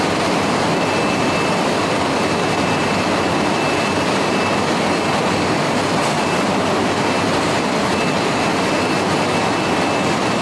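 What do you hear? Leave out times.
Steady, even rushing noise of poultry-processing line machinery and running water, with a faint steady high-pitched whine on top.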